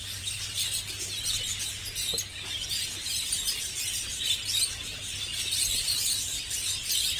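A flock of budgerigars chattering: a dense, continuous mass of high-pitched chirps and twitters from many birds at once.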